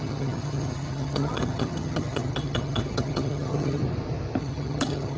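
Hand tools working on an AC compressor piston being fitted into its bore: a quick run of about ten light, sharp metal clicks, about five a second, then two more clicks near the end.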